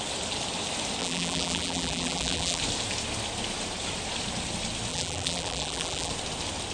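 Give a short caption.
Steady rain falling on a wet paved street, an even hiss.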